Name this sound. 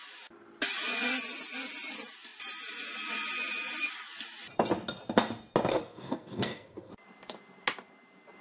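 power tool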